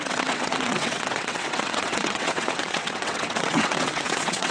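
Light rain pattering, a steady crackling hiss of many small drops.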